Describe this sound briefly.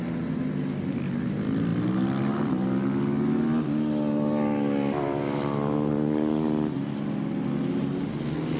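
Supermoto race motorcycles running hard, engines repeatedly revving up and falling back as the riders accelerate and brake through the corners.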